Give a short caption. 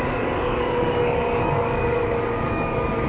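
Seibu New 2000 series electric train (field-chopper control) heard from aboard a motor car while running: steady rolling noise with the whine of the traction motors and gears.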